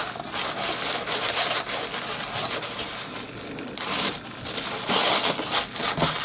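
Paper towel crinkling and rustling as it is pressed and dabbed onto freshly watercoloured paper to blot off the excess water. The rustles are soft and uneven.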